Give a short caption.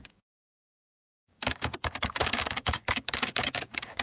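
Fast typing on a computer keyboard.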